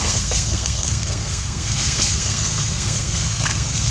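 Steady outdoor background noise: a low rumble with an even hiss above it.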